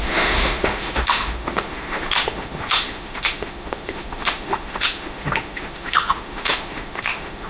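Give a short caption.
Close chewing of a bite of meat pretzel.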